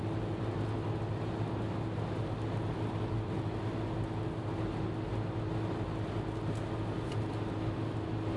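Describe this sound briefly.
Road noise inside a car cruising at motorway speed: a steady low drone of tyres and engine with a faint steady hum above it.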